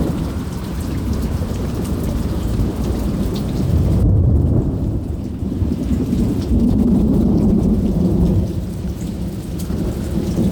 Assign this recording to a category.
Soundscapes > Nature